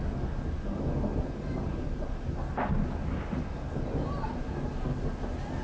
Ladlands, London, UK - Guy Fawkes Balcony
Recorded with a pair of DPA 4060s and a Maratz PMD 661